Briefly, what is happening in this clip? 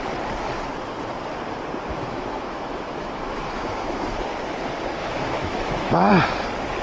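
Steady rush of flowing river water, with no engine running.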